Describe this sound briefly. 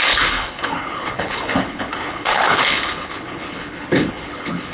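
Pneumatic nail gun firing nails into a wooden panel.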